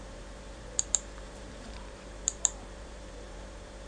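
Computer mouse clicking: two pairs of quick clicks, one about a second in and another about a second and a half later, over a faint steady hum.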